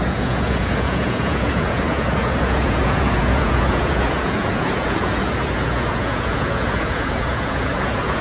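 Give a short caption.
Floodwater flowing across a street and washing over a brick-paved sidewalk.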